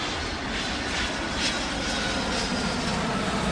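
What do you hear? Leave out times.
Airplane engine noise of an aircraft passing over, a steady rushing sound with a whine that slides slowly down in pitch; it starts abruptly.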